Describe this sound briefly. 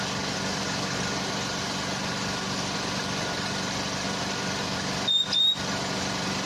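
An engine idling steadily, a constant drone with a low hum.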